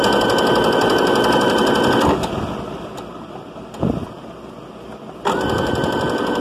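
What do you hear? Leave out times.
Electric sewing machine stitching a seam through two layers of fabric.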